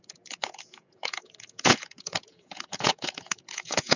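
Foil wrapper of a 2016 Panini Spectra football card pack crinkling and crackling in the hands as it is pulled open, a quick irregular run of crackles with the loudest about one and a half seconds in.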